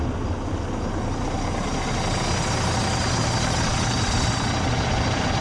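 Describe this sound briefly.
Cummins X15 inline-six diesel engine of a 2018 International LT625 truck idling steadily, heard close up at the open engine bay.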